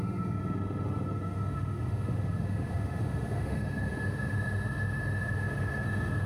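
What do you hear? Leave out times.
Helicopter in flight: a steady turbine whine over heavy low rotor and engine noise.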